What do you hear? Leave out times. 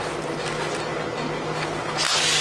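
Cordless drill running in short bursts, drilling through the plastic base of a Bosch L-BOXX tool case.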